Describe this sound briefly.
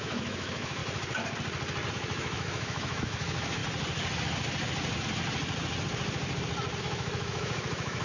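Small single-cylinder stationary diesel engine running steadily, driving a waste-sorting machine.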